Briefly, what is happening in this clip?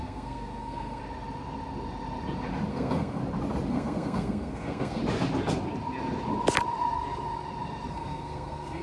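Kawasaki-built C151A metro train pulling away and accelerating, heard from inside the carriage.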